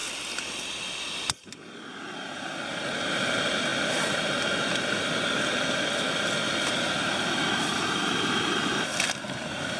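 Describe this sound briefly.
Jetboil MiniMo gas stove burner hissing steadily.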